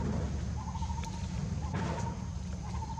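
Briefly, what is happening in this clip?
Steady, one-note insect drone from the forest, broken by short gaps.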